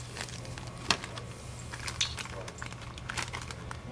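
Plastic-bagged parts crinkling and rustling as they are handled in a cardboard shipping box, with a few sharp clicks. The loudest click comes about a second in.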